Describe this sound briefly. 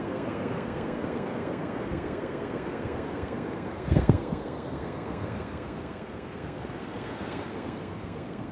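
Sea surf washing onto a sandy beach, a steady rush of breaking waves with some wind on the microphone.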